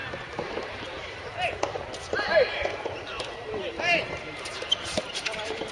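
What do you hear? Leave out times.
Soft tennis rubber ball being struck back and forth by rackets in a doubles rally, a string of sharp pops, with players' shouts and voices.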